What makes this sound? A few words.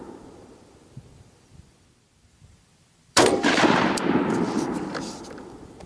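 rifle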